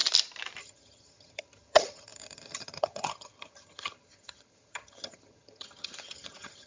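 Crinkling and tearing of a surprise egg's wrapper being opened by hand, with a sharp click about one and a half seconds in and scattered smaller clicks and rustles after it.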